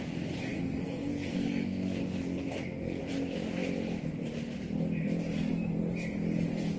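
A colony of wild forest bees humming: a steady low drone of several wavering pitches that thickens about a second in.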